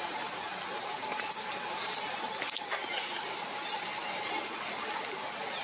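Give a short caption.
Steady, high-pitched chorus of insects, crickets or cicadas.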